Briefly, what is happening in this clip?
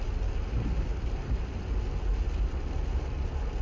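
A heavy tow truck's engine rising in pitch as it pulls away.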